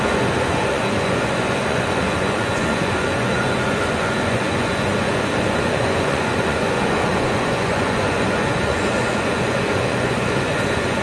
Bus Tunnel - Bus Tunnel #2
Running underneath downtown Seattle is a commuter bus tunnel, allowing Metro to bypass downtown traffic. The 1.3 mile $455 million tunnel is finished entirely in expensive Italian marble, thanks to a cozy arrangement between the contractors and city managers. It presents a reverberant sound portrait of mass transit at work.
Major elements:
* Electric busses coming and going (some switching to diesel on the way out)
* Commuters transferring on and off and between busses
* Elevator (with bell) to street level
* Loose manhole cover that everybody seems to step on